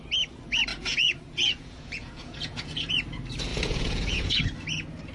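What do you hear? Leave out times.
Budgerigars chirping.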